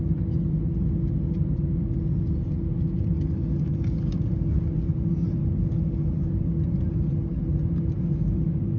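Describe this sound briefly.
Airliner jet engines at idle, heard from inside the passenger cabin during the final taxi onto the stand.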